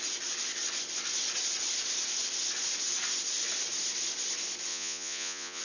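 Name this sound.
sanding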